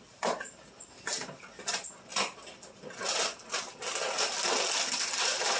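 A cardboard cereal box is handled with a few sharp crinkles and knocks. Then, from about three and a half seconds in, Wheat Chex cereal pours from the box into a slow-cooker pot full of cereal, making a dense, steady rattle.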